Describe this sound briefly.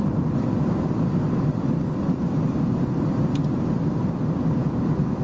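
Steady cabin drone inside an airborne Airbus A321-211: an even rush of engine and airflow noise, heaviest in the low range, with faint steady hums running through it and a few faint ticks.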